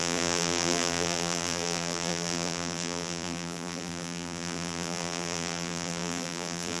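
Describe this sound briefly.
Small waves washing onto a sandy beach.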